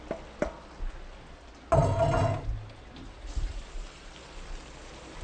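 Chicken sizzling in a frying pan, with a few sharp utensil taps in the first second and a louder clatter about two seconds in, then a steady high sizzle.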